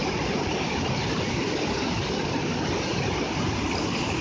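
Fast-flowing river water rushing steadily over rocks and through rapids.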